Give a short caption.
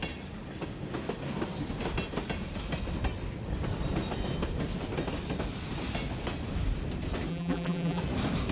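Freight train of tank cars and boxcars rolling past: a steady rumble with the clickety-clack of the wheels over the rail joints.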